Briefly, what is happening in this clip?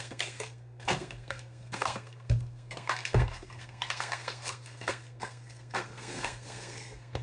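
Sealed cardboard trading-card hobby boxes being handled and set down on a table: irregular taps, clicks and knocks, over a steady low electrical hum.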